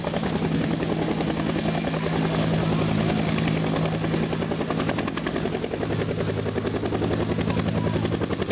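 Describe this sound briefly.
Bell UH-1 Huey helicopter running at full power and taking off, its two-bladed main rotor beating out a fast, steady chop, loud throughout.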